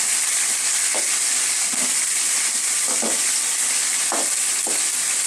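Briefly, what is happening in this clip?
Chicken pieces sizzling as they fry in oil in a metal wok.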